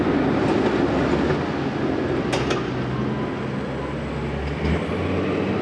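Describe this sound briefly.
A 1976 Mohr harbour crane working its grab: its hoist and slewing drives run with a steady mechanical rumble and a motor whine that shifts in pitch.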